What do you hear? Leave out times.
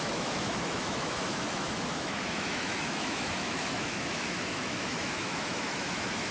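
Loud, steady rushing of fast-flowing flash-flood water close to the microphone.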